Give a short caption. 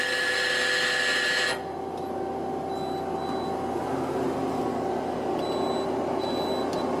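Okuma LB-15M CNC lathe running with a steady hum.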